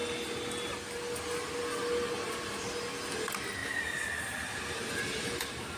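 Small electric motor of an RC model submarine whining at a steady pitch; after a sharp click about halfway in, a higher whine sets in and slowly falls in pitch, with another click near the end.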